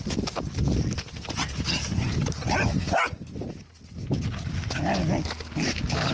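A dog growling and making short yapping sounds during rough ball play, over quick scuffing footsteps on dirt.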